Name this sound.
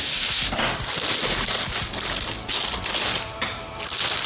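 plastic bag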